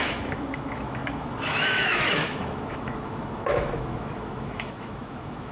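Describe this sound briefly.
Cordless drill-driver driving screws through a metal folding table-leg bracket into a wooden leg.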